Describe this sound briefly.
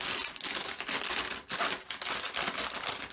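A clear cellophane gift bag crinkling and crackling unevenly as it is handled around a mug inside it.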